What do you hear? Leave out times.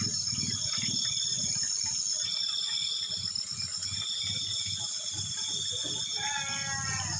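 A chorus of crickets and other night insects, several steady high-pitched trills with fast pulsing, overlapping in layers.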